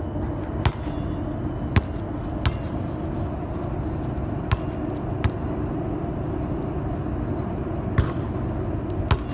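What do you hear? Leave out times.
A basketball bouncing on a hard outdoor court.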